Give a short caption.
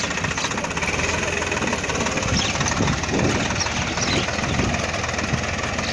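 Swaraj 960 tractor engine running steadily under load while its rotary tiller churns through the soil.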